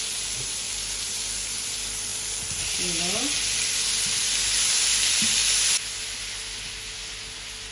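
Prawns, garlic and coriander sizzling in butter in a nonstick frying pan, stirred with a silicone spatula. The sizzle is steady, swells louder about three seconds in and drops suddenly about six seconds in.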